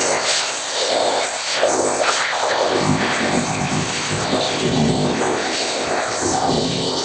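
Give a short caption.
Steady hiss of a pressure washer's water jet spraying onto a truck.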